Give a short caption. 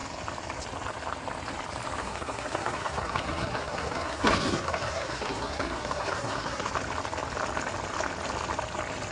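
Dimlama of meat, potatoes, carrots and cabbage bubbling and sizzling steadily in its own juices on low heat.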